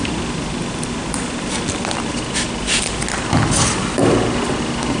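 Plastic surprise egg being handled and opened on a wooden table: scattered light clicks and brief rustling of the wrapped toy inside, with one sharper knock a little after four seconds in.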